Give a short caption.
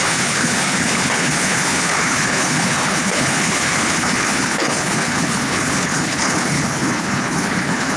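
Steady noisy rush of a mobile concrete mixer at work.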